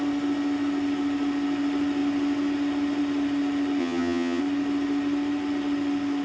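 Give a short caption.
Electric stand mixer running its wire balloon whisk through raw eggs to foam them. The motor's whine steps up in pitch and grows louder several times as the speed is turned up.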